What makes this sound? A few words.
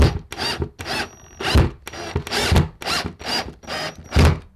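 cordless drill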